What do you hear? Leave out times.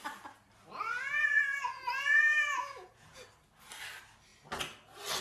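A cat meowing and yowling.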